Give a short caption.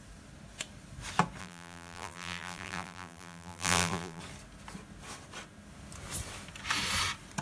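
Computer keyboard typing and mouse clicks: scattered, uneven keystrokes.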